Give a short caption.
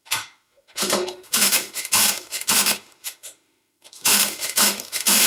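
Hamann Manus Model A mechanical calculator being hand-cranked for a multiplication: its gears and carriage clatter and click in three bursts as the crank is turned over and over.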